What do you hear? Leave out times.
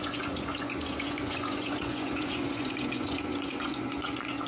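Hot oil sizzling and crackling in a stainless steel kadai as battered cauliflower fritters with curry leaves and green chillies fry and are lifted out with a wire spider strainer, over a steady hum.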